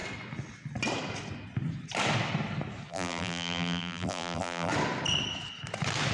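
Badminton rally: sharp racket strikes on the shuttlecock about once a second, each with a short echo from the hall. Two brief shoe squeaks on the court floor come in the second half.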